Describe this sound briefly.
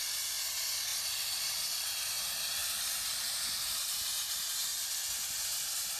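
Sandblasting: compressed air and abrasive grit jetting from a blast nozzle onto the steel boom of a JCB backhoe loader, a steady, loud hiss that does not let up.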